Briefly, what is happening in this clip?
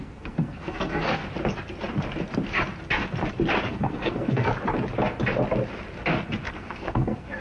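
Irregular knocks, scuffs and clicks of several men moving about on a wooden floor and getting through a barred jail-cell door.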